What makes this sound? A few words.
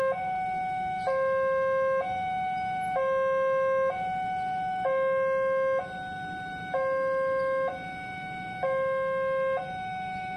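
crossing alarm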